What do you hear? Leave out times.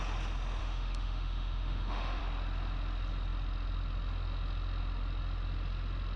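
Locatelli Grill 830 mobile crane's engine running steadily while the crane holds a suspended concrete panel.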